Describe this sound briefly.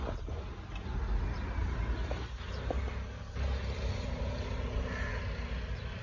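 Outdoor ambience.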